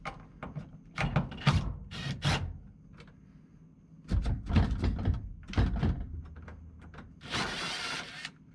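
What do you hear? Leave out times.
Metal clunks and knocks from a 1974 VW Super Beetle door and its hinge hardware being worked, in groups of sharp strikes.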